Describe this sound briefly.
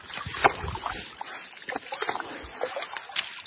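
Wet mud squelching and sloshing as an African elephant calf rolls and shifts in a mud wallow: a scatter of small irregular wet sounds.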